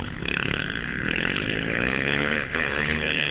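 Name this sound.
motorcycle engine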